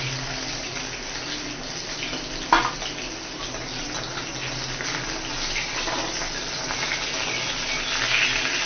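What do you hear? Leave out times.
Fish frying in hot oil in a kadai, a steady sizzle with a few sharp clinks of a steel spatula against the pan.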